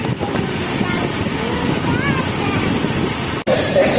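Wind buffeting the phone's microphone on a moving motorcycle, a steady low rush mixed with the ride's road noise, with a faint voice about two seconds in. It cuts off suddenly near the end.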